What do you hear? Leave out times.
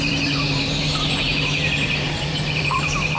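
Wildlife calls.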